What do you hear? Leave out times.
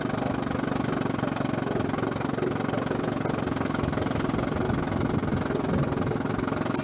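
Vintage outboard motor running.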